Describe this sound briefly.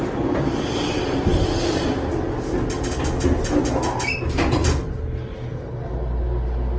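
Otis Series 1 hydraulic elevator doors sliding shut with a run of rattling clicks.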